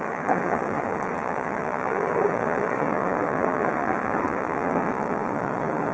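Steady rushing wind noise on the microphone, an even rush with no clear engine note or distinct knocks.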